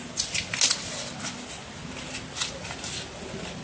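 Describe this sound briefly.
A sheet of origami paper being handled and folded on a hard floor: soft rustling and crinkling.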